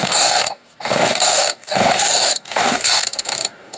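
Homelite two-stroke gas chainsaw being pull-started cold with the choke out: about four quick pulls on the recoil starter cord, roughly one a second, each a short burst of the engine cranking over, and the engine does not catch.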